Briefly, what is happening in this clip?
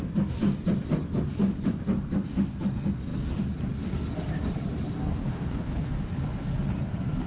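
BR Standard Class 4MT steam locomotive 76079 pulling away.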